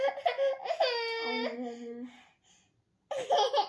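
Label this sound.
child laughter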